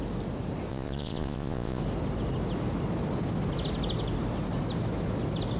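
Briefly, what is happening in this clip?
Outdoor field ambience: a steady low rush of open-air background noise, with faint, short, high chirps now and then.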